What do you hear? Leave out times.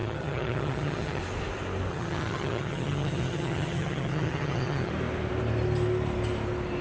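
Steady low rumble of distant engines, from road traffic on an overpass and a diesel train down the line.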